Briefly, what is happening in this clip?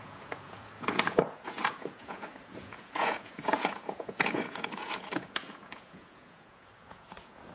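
Buttons, wooden spools and small metal notions clicking and rattling as a hand rummages through a wooden drawer.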